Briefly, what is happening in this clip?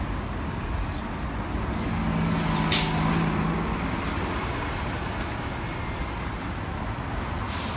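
City street traffic: a steady low rumble of passing vehicles.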